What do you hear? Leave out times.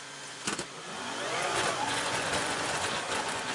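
City bus running, heard from inside: the drivetrain whine rises in pitch as the bus pulls away, holds, and falls as it slows, several times over, with a steady low engine note and rattles from the body.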